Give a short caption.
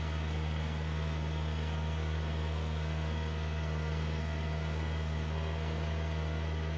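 Tractor engine running at a steady, even speed as it sets a log on the sawmill with its forks.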